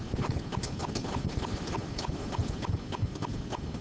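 Pen stylus tapping out short strokes on a drawing surface in a quick, even rhythm of faint taps, several a second, as a dashed line is drawn dash by dash.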